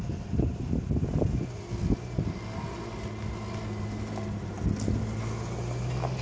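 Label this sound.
pickup truck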